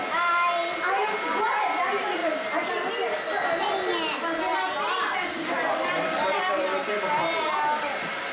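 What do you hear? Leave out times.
Many voices of adults and children talking over one another in a busy room, a continuous jumble of chatter, with a faint steady hum beneath it.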